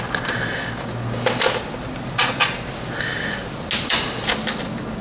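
Small, sharp metal clicks, about four pairs of them, as a nut with a lock washer is turned by hand onto a bolt on a stainless steel table's support rail.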